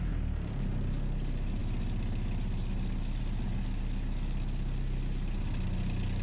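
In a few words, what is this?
truck engine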